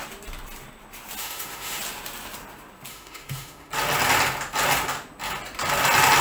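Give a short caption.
Home sewing machine stitching kite fabric in several short runs, stopping and starting, with the rustle of the nylon kite fabric being pulled and repositioned between runs.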